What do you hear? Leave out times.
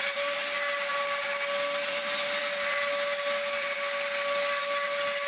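Dremel rotary tool with a diamond burr running at steady high speed, grinding into wet stone: a constant motor whine over a gritty hiss.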